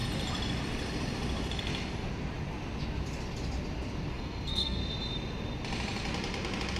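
Steady low outdoor rumble, like distant traffic or wind on the microphone, under a wide hiss. A brief high, steady two-note tone sounds at the very start and again about four seconds in.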